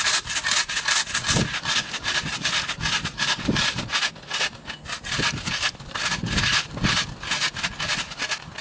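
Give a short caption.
A long-handled flat blade scraping grass and dirt off a concrete sidewalk in quick repeated strokes.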